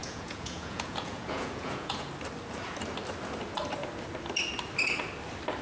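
Light clicks and ticks of a screwdriver tightening a metal hose clamp on the plastic air-intake duct, with two short metallic pings a little past halfway and a sharper click near the end.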